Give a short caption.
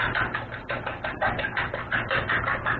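A fork beating eggs and milk in a bowl.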